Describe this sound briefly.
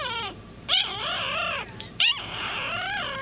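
Newborn Weimaraner puppy crying.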